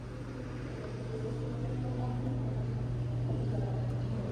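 Steady low hum of a stopped train's diesel engine running at idle, growing slowly louder.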